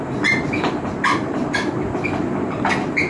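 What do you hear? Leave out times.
Whiteboard marker squeaking across the board while writing, in about ten short strokes at uneven intervals.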